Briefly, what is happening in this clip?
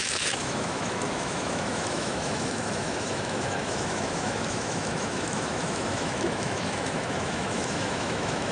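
Tomatoes and onions sizzling in a small metal pot over a wood fire.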